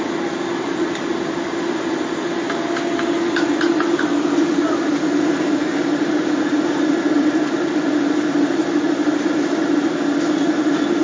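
A steady mechanical hum, a little louder from about three seconds in, with a few light clicks around then and one sharper click near the end.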